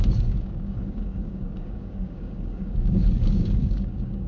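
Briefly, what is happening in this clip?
Car driving on city streets: a steady low rumble of road and engine noise, with a few short knocks along the way.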